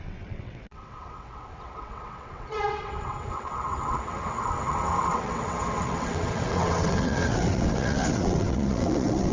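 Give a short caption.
Trenord ETR521 'Caravaggio' electric multiple unit.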